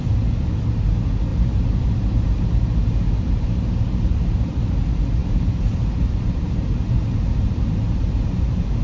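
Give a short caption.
Inside a moving car on a snow-covered road: a steady low rumble of tyres and engine.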